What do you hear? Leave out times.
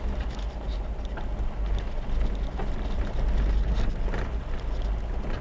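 Vehicle driving slowly on a dirt and gravel road, heard from inside the cab.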